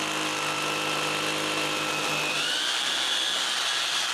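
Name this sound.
hammer drill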